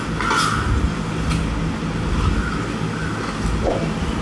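Banana leaves rustling and crinkling as hands handle them, over a steady low hum, with a few faint clicks.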